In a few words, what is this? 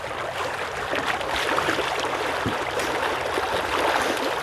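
dog splashing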